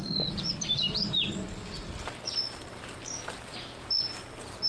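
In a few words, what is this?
bird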